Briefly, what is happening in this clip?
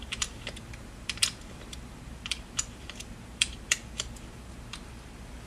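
Light, irregular clicks and taps of fingers turning a camera plate's mounting screw into the tripod socket at the base of a Nikon D300, over a low steady hum.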